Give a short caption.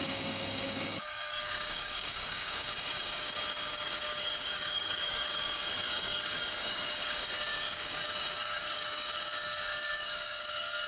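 Floor-standing Harvey bandsaw running, its blade resawing a thin veneer slice off an old wooden block with a steady sawing hiss.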